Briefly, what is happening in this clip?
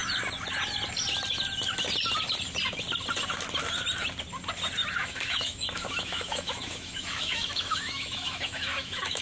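A flock of chickens feeding on scattered grain: many short pecking ticks and soft clucks.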